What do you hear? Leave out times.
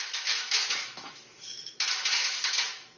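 Crackling, rustling found-sound accompaniment from a soundscape recording for a read poem. It comes as a burst thick with sharp clicks.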